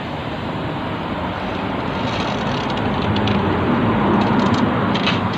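A passing vehicle's steady rumble, growing louder over a few seconds and easing off near the end.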